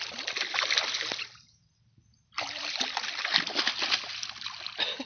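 A hooked bass thrashing and splashing at the water's surface beside the boat as it is netted, in two bouts of splashing with a pause of about a second between them.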